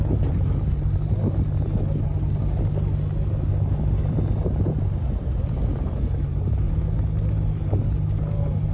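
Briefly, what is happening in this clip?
Vehicle engine and tyres running over rough ground.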